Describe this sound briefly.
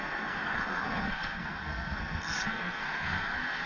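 Sea water sloshing and gurgling around a wading angler's body and the camera close above the surface.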